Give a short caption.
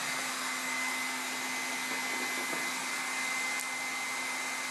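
Electric heat gun blowing steadily, a fan hum with a high whistle, warming vinyl wrap film so it can be stretched over a curved car wing.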